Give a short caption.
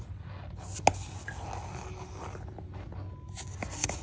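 A metal spoon scraping and digging through clumpy cornstarch in a metal tin. A few sharp clinks come from the spoon striking the tin.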